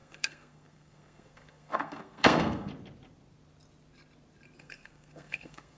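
A door slamming shut about two and a half seconds in, a sharp heavy thud that rings on in a large hall. A few lighter knocks come before it, and another heavy thump near the end.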